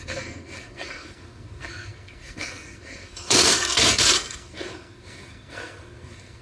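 A sudden loud crash, a clatter in two bursts about half a second apart.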